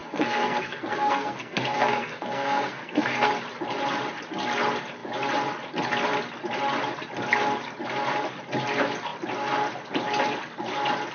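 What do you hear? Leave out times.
Whirlpool WTW4800 belt-drive top-load washer agitating a full load in a tub filled to the top: water and clothes sloshing in a steady rhythm with each slow, wide stroke of the agitator, over a steady hum from the drive.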